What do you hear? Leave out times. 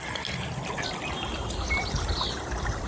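Creek water trickling steadily, with a few faint high bird calls from the marsh.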